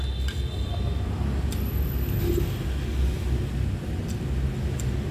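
Steady low background rumble, with a few faint light clicks of a fork against a plate.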